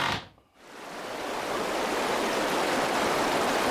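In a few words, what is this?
power tool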